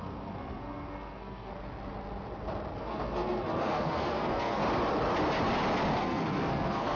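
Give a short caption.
A boat's engine running under steady noise.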